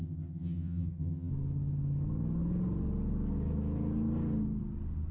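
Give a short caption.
Truck engine running while driving.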